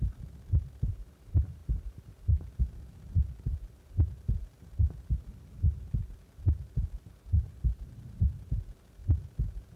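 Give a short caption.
A human heart beating at rest, heard close up: low thumps in a steady, even rhythm.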